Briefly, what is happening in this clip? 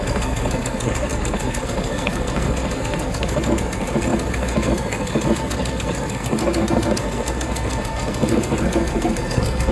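Brother Innov-is VQ2 computerised sewing machine running steadily, stitching a sequence of lettering and wide decorative stitches through denim. Its rapid needle strokes sit over a steady high whine, with a lower hum that comes and goes.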